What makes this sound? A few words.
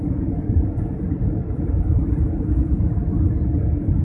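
jet engine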